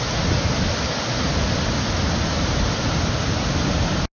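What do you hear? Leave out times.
Nugget Falls, a large waterfall, pouring down rock tiers in a loud, steady rush of whitewater.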